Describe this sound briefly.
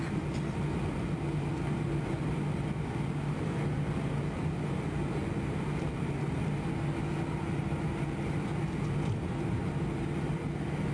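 Cabin noise aboard an Airbus A320-212 taxiing, its CFM56 turbofan engines at low taxi power: a steady hum with a low drone over an even rush of air.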